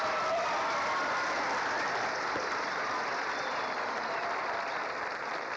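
Studio audience applauding a correct answer, a steady wash of clapping that eases off slightly toward the end.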